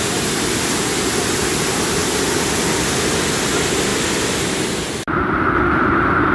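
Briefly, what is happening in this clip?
Steady rushing of a waterfall pouring into a churning pool.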